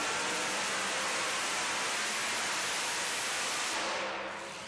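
Two-wheel-drive pulling truck's blown engine at full throttle, dragging a weight-transfer sled, then easing off about four seconds in as the pull ends.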